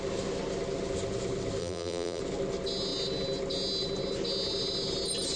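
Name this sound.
bus engine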